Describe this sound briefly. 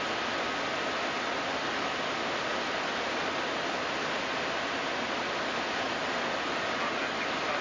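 Steady rushing airflow noise inside an MD-80 airliner's cockpit in flight, even and unchanging, with a thin steady whine held over it.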